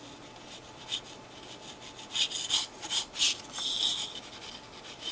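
Marker tip rubbing across newsprint in short scratchy strokes, a few faint ones at first, then a quick run of louder, squeaky strokes from about two seconds in, as dark colour is laid down.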